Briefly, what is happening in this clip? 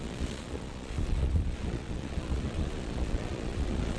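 Sea surf breaking and washing over shore rocks, with wind buffeting the microphone in gusts of low rumble.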